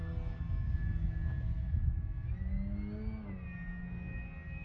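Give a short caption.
Electric motor and propeller of a Flex Innovations RV8 G2 60E radio-controlled plane whining steadily in flight, its pitch drifting up and down as it passes overhead.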